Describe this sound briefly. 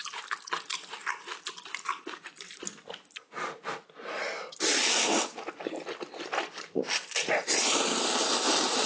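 Close-miked eating of spicy instant ramen.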